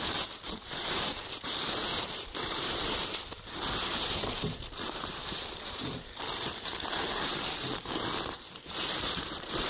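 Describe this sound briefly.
Clear plastic packing wrap crinkling and crackling as hands rummage through it, with scattered sharp crackles.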